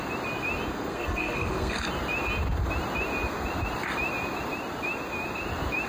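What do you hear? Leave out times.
A chorus of spring peepers.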